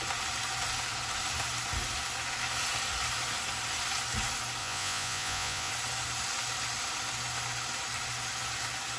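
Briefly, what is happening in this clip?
Taro leaves and tomatoes sizzling steadily as they fry in a stainless steel pan, stirred with a spatula.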